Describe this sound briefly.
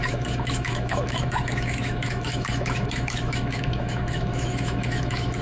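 Fork beating eggs in a white ceramic bowl.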